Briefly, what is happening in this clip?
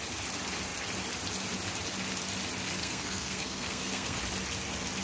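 Heavy rain pouring steadily onto concrete paving and standing water.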